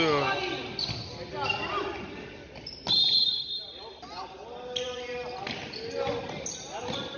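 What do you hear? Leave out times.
A basketball bouncing on a hardwood gym floor during play, over players' and spectators' shouting voices.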